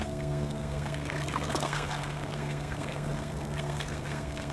Costabela, Rijeka, sea-boat
Sea, boat approaching ..
recording setup: M/S (Sony stereo condenser via Sony MD @ 44100KHz 16Bit
Rijeka, Croatia, 22 April 2002